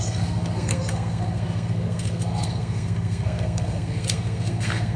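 Sharp light clicks and taps, a handful spread over a few seconds, from a wire-mesh birdcage being handled, over a steady low hum.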